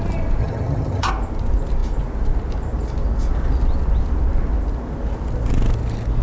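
Steady low outdoor background rumble, with a few faint short high chirps and clicks over it, one sharper high note about a second in.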